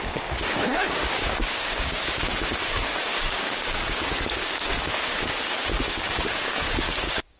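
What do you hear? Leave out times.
Heavy rain falling close to the microphone.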